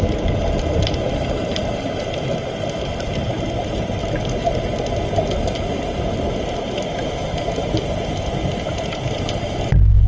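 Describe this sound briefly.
Underwater ambience picked up by a GoPro in its waterproof housing: a steady, muffled wash of water noise with scattered faint ticks.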